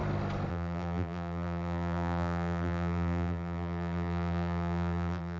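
Honda Rebel 250's small air-cooled parallel-twin engine running at a steady, low engine speed, with wind and road rush over it. The sound fades out near the end.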